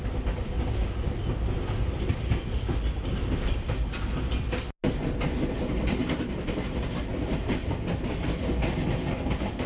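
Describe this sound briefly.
Budd Rail Diesel Car (Via Rail Dayliner) running along the line, heard from inside the passenger car: a steady low rumble with wheels clicking over the rail joints.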